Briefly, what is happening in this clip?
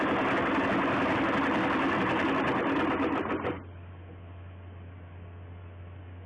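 Sewing machine stitching in two runs.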